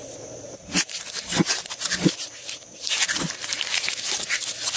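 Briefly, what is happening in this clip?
Glossy slime squished and kneaded by hand.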